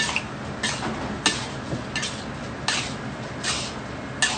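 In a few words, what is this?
wok stirring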